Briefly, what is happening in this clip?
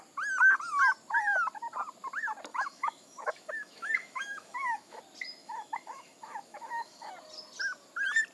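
A litter of young puppies whining and crying: many short, high, rising-and-falling cries, often overlapping.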